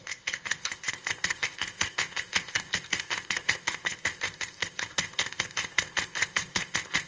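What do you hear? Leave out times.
Metal fork beating raw eggs in an enamelled steel bowl.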